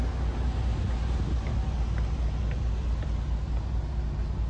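Steady low rumble of a car ferry's engines and machinery, heard from the open deck, with a few faint ticks partway through.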